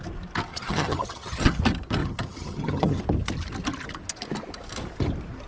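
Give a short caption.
Boat on the water: irregular splashes and slaps of water against the hull over a low rumble of wind.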